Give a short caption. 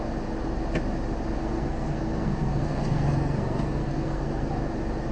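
Steady background hum, like a fan or air conditioner running.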